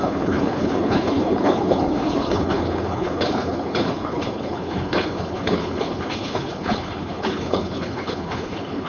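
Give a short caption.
DR1A diesel multiple unit approaching and passing, its running noise growing louder.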